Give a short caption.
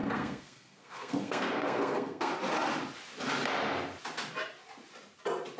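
Knocks and clatter of wooden pallet boards being handled and fixed.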